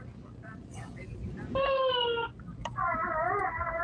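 A domestic cat meowing twice: a short, slightly falling call about two seconds in, then a longer, wavering call about a second later.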